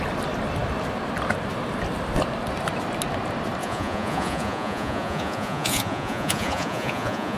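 River water rushing and sloshing close to the microphone, as an even wash of noise. It is loud for about three seconds, then drops abruptly to a lower, steady wash with a few faint clicks.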